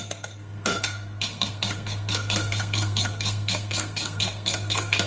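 Pestle and spoon working mackerel chili paste in a clay mortar: quick repeated knocks, several a second, with a steady low hum underneath.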